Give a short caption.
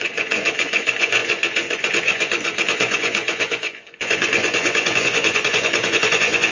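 A domestic sewing machine stitching at a steady, fast rate, a rapid even rhythm of needle strokes.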